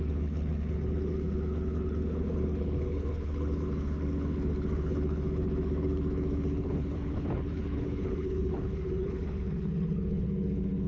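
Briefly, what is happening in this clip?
A 427 cubic-inch V8 marine engine runs through dual 4-inch exhausts in a custom truck.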